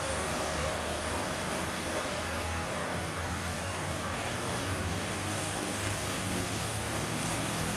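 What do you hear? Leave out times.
Mountain-road traffic of diesel trucks, a bus and cars passing, heavy engines running steadily, with a horn toot.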